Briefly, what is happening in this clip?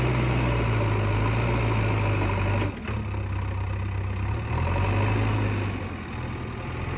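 JCB 3DX Xtra backhoe loader's diesel engine running under load as the front loader bucket digs into and lifts soil.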